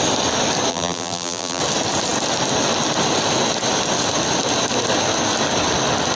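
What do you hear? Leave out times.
Portable butane gas torches running, a steady rushing hiss of flame, with a plastic water bottle burning and crackling under them.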